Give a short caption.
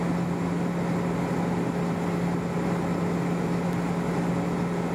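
Steady drone of an Airbus airliner in flight, heard inside the passenger cabin: the rush of jet engines and airflow with a steady low hum, unchanging throughout.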